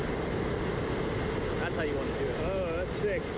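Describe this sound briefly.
Whitewater rushing loud and close through a boulder rapid, heard from a kayak. Its tone changes abruptly several times as the recording cuts between cameras.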